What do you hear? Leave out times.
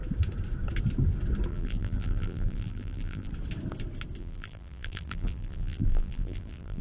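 Underwater sound in a kelp forest: a steady crackle of fine clicks over a low rumble of water movement.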